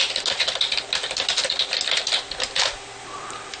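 Typing on a computer keyboard: a quick, irregular run of key clicks that stops about three seconds in.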